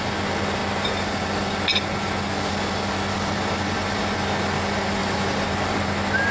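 Steady workshop machinery hum with a low electrical drone underneath, and a faint click about a third of the way through.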